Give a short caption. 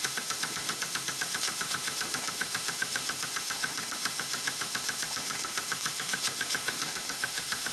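Wilesco R200 toy steam engine running steadily, its single cylinder chuffing in a rapid, even beat.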